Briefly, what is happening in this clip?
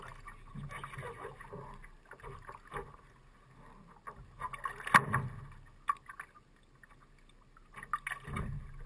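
Water sloshing and slapping against the hull of a capsized Laser dinghy lying on its side, with several sharp knocks and splashes.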